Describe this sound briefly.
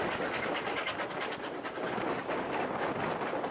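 Narrow-gauge railway passenger car rolling along the track, its wheels clattering in a rapid, even run of clicks on the rails.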